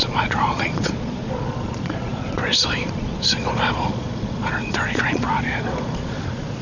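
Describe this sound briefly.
A man whispering in short phrases, with sharp hissing s-sounds.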